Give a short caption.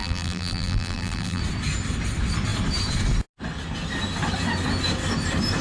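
Construction-site noise: a steady low rumble with scattered light metallic clinks and squeaks as steel reinforcing bars are handled and tied.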